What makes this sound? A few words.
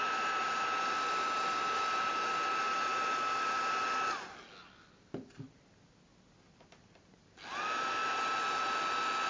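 hot air blower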